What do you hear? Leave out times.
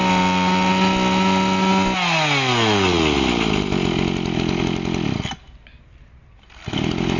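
Mitsubishi TL261 26cc two-stroke brush cutter engine catching after a few short bursts and settling to idle.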